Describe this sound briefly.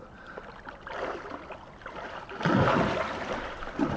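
Running water, swelling in irregular splashing surges.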